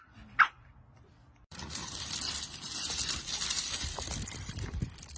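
Two short, sharp yaps from a French bulldog puppy. Then, after a cut, a loud steady hiss with scattered low grunts from French bulldog puppies tussling over a plush toy.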